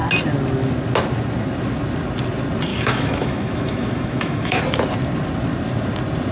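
Metal ladle stirring a stainless steel pot of thick coconut-milk stew, clinking sharply against the pot about five times, a second or two apart.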